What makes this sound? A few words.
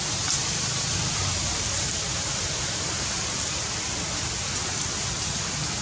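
background noise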